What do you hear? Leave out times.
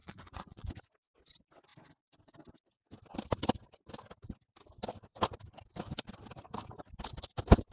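Polystyrene foam scenery being pried up and broken apart by hand: spells of squeaky, scratchy crackling and crunching, with short pauses between.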